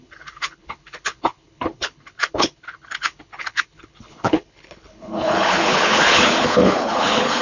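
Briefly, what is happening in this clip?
Screwdrivers being pushed into black plastic holder racks: scattered sharp clicks and clacks of shanks and handles against the plastic.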